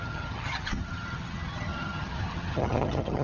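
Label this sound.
reversing alarm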